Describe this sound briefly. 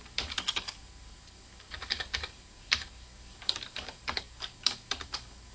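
Typing on a computer keyboard: short bursts of quick keystroke clicks separated by brief pauses.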